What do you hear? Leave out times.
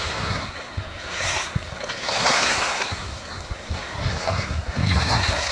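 Small sea waves lapping and washing against a rocky, sandy shore.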